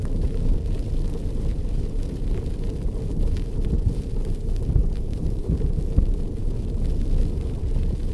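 Wind buffeting the recorder's microphone while cycling, a loud continuous low rumble, with faint clicks and rattles from the bike ride underneath.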